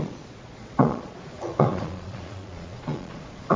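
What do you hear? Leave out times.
Wooden rolling pin rolling out dough on a wooden pastry board: about seven short wooden knocks and clunks as the pin strikes and rolls across the board.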